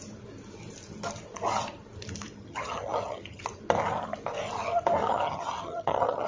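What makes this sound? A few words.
spoon stirring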